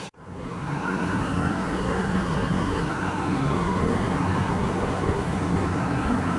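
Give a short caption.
Birds chirping in short calls over a steady background rush.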